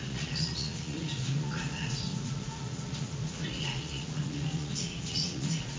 Shower recorded behind the door